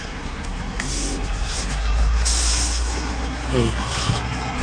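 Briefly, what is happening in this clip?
Outdoor ambience picked up on a phone microphone while walking.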